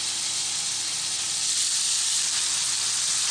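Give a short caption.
Chopped red onion sizzling in olive oil in an aluminium frying pan.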